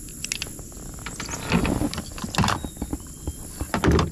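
Handling noise in a kayak: a few dull thumps and knocks, loudest about one and a half, two and a half and three and a half seconds in.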